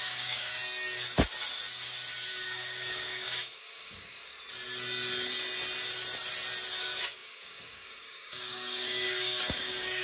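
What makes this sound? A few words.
angle grinder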